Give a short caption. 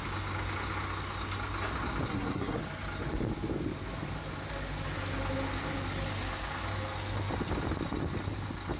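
Heavy diesel earthmoving machinery running steadily with a deep, even hum.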